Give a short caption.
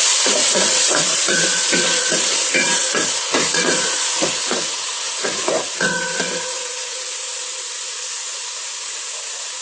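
Ground spice paste sizzling in hot oil in a stainless steel pot, the sizzle slowly dying down.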